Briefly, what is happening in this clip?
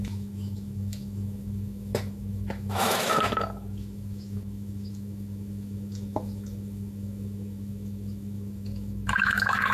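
Small hard parts clinking and rattling in two quick bursts.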